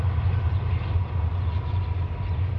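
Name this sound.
diesel locomotive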